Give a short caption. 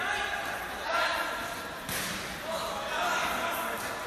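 Players shouting and calling to each other during an indoor football match, with a few sharp thuds of the ball being kicked, all ringing in a large sports hall.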